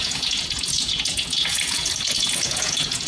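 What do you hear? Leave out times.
Chicken pieces deep-frying in hot oil in a wok.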